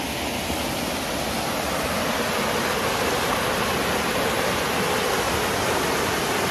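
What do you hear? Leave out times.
Small forest stream rushing over rocks in a low cascade.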